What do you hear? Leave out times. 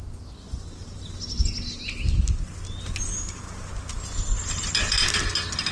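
Wild birds calling around a backyard feeder.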